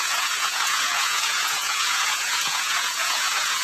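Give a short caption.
Steady rain falling, a faint even hiss.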